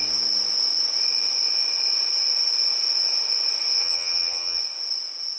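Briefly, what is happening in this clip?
Crickets trilling in one steady, high, unbroken note, with a fainter lower trill beside it.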